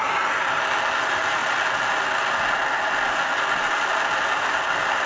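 Plumbing torch flame burning with a steady hiss while heating a copper pipe joint for soldering.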